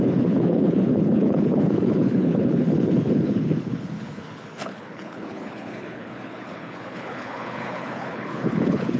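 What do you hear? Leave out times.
Wind buffeting the microphone of a phone carried by a moving cyclist.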